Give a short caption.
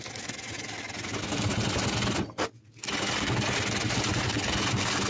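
Sandpaper rubbed by hand in rapid back-and-forth strokes along a steel knife blank made from car spring steel, a fast scratchy rubbing.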